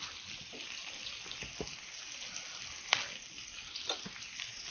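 Chopped onions frying in oil in a nonstick pan: a faint, steady sizzle with scattered sharp crackles, the loudest about three seconds in.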